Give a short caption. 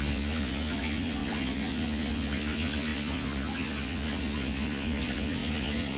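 Water trickling and pouring steadily into a koi tank, with a steady low hum underneath.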